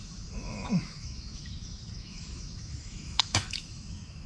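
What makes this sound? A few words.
handling noise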